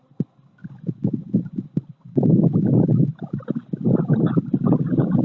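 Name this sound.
wind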